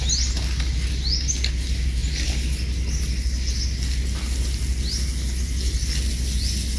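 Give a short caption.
Young puppies eating from styrofoam food boxes: faint patter and small clicks of eating and shuffling.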